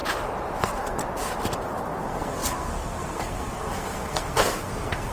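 Footsteps crunching in snow: a few irregular, crisp steps, the loudest about four and a half seconds in, over a steady low background hiss.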